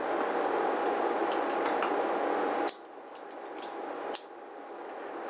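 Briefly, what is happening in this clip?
Electric fan running steadily with a faint whine, broken by a few sharp clicks from the Xikar guillotine cigar cutter being worked to clip the cigar's cap. After each of the first clicks the hum sinks and slowly swells back.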